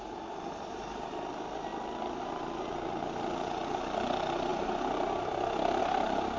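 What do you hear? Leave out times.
Air ambulance helicopter on the ground with its turbine whining at a steady pitch.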